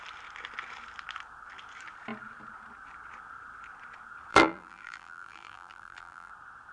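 Crumpled paper crinkling in a hand, then, a little past halfway, one sharp clack as a plastic toilet lid is lifted and knocks back against the tank, over a steady hiss.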